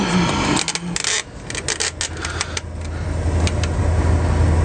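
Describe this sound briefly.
Handling noise as a camera is moved and set down under a vehicle: knocks, clicks and rustling.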